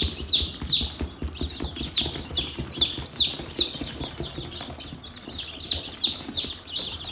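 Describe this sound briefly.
Young chicks peeping.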